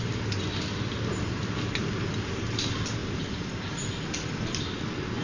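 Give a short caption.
Outdoor ambience: short high-pitched chirping calls, several times, over a steady low hum, with a few light clicks.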